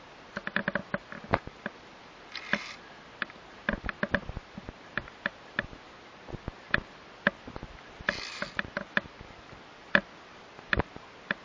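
Irregular sharp clicks and knocks of metal climbing gear: carabiners and lanyard clips on a via ferrata's steel cable and rungs. Three short rustling scuffs come about two and a half seconds in, about eight and a half seconds in and near the end.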